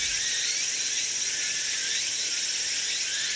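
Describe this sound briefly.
Dense, steady chorus of insects shrilling high in pitch, in several layers.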